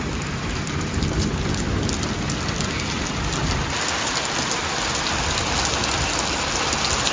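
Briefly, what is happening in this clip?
Heavy downpour: a steady, dense hiss of rain pouring down.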